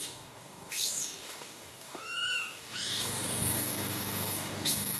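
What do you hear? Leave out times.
Baby monkey crying: a long run of short, high-pitched, arched whimpering squeals, repeated many times in quick series.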